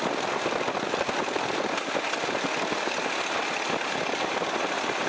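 Ford Model T Speedster's engine running steadily at an easy cruising speed, almost like idling, heard from the open cockpit on the move.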